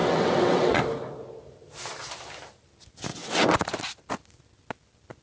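Broan ceiling exhaust fan running with a steady whoosh and hum, then a click about a second in as it is switched off, after which the fan winds down and fades out over a second or two. A few knocks and light clicks follow, the loudest cluster about halfway through.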